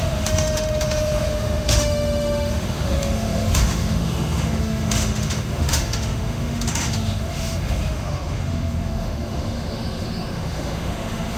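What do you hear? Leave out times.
Volvo B9TL double-decker bus heard from inside the saloon.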